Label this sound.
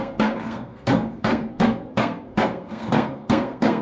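hammer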